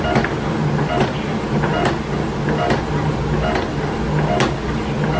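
Electric sewing machine running at slow speed, stitching through paper: a steady motor hum with a sharp click from each needle stroke, about one a second.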